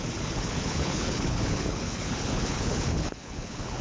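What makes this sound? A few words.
wind noise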